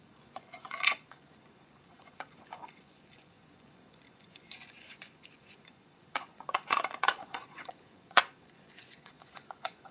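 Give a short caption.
Small hard plastic toy-kitchen parts and tiny cardboard food boxes being handled: light clicks, taps and rustles as the boxes are put into a miniature plastic refrigerator's compartments.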